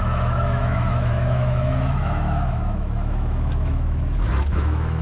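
A drift car's engine running steadily, its pitch shifting down about three seconds in.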